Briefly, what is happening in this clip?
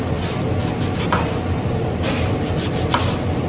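Kitchen knife slicing through bitter melon and striking a plastic cutting board, a sharp click with each cut.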